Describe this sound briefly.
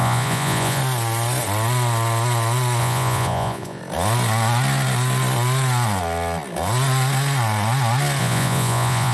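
New West 628 two-stroke chainsaw cutting into an old mahogany trunk at full throttle, the engine note wavering as the chain bites.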